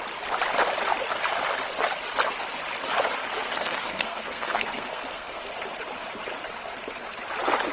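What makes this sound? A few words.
stream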